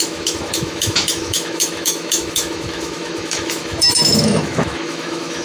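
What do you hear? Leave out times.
Metal wrench working the nut on a V-belt pulley's shaft.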